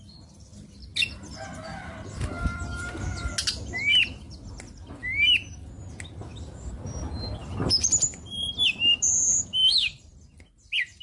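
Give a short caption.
Hill blue flycatcher singing in groups of quick, high whistled notes, some sliding up and some down, with short pauses between phrases. Low rustling and sharp clicks from the bird moving in its cage fill the first part.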